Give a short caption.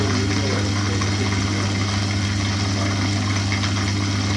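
Steady electric hum of an aquarium pump with a low, even water noise.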